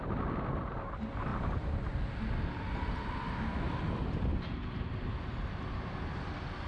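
Wind rushing over the microphone and tyre noise of a gravel bike rolling along an asphalt road: a steady rumbling noise without breaks.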